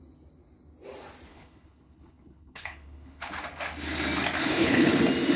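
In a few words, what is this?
power drill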